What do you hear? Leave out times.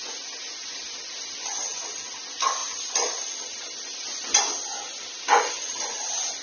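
Vegetables sizzling in hot oil in a pan, a steady hiss, while a metal spoon scrapes and taps against the pan as they are stirred.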